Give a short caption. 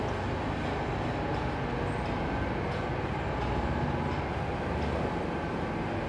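Steady machinery noise on a charcoal briquette factory floor: one continuous, even din with a few faint steady tones running through it and no pauses.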